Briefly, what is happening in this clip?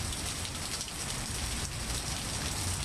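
Steady rain falling on trees, grass and pavement, an even hiss throughout, with a low rumble coming and going underneath.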